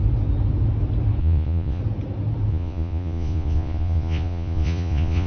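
Steady low background hum, with a few faint short ticks from about halfway through.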